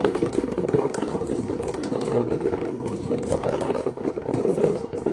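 Water from a central-heating system running out of an opened pipe fitting and splashing into a plastic tub: a steady spattering trickle as the system is drained.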